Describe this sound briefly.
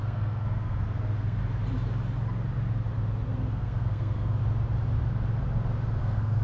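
Car engine and road noise while driving.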